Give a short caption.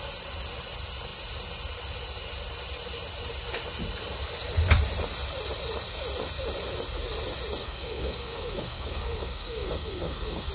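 Steam hissing steadily out of an Instant Pot IP-LUX 6-quart pressure cooker's steam release valve, slowly growing fainter as the pressure vents.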